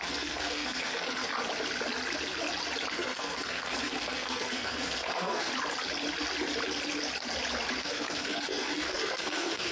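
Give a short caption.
Koi splashing and slurping at the water's surface as they crowd around a feeding hand, over the steady splash of water running into the pond.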